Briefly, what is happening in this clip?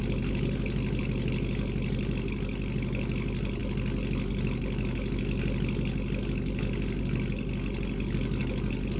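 2000 Chevrolet Silverado's 4.8-litre V8 idling steadily through a 3-inch exhaust, heard right at the dual tailpipes.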